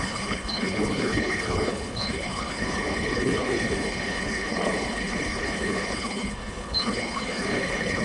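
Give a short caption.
AIDA F-20III roll feeder running its feed cycles: the drive whine rises, holds and falls.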